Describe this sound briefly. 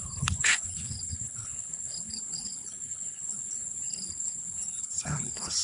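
Outdoor insect chorus: a steady high-pitched drone with rows of short, repeated cricket-like chirps.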